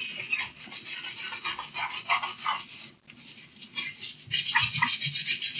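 Brush scrubbing a laptop motherboard with water to clean off sticky liquid-spill residue: rapid back-and-forth strokes, several a second, with a brief pause about three seconds in.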